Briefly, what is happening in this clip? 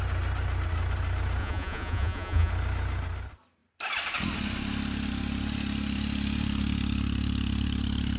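Honda CB1300's inline-four engine idling steadily. After a short break, the same kind of idle comes through a Hurric aftermarket silencer.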